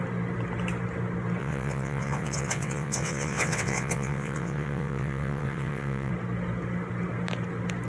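Steady low hum of room tone, with a few faint clicks and rustles scattered through it; the sharpest click comes near the end.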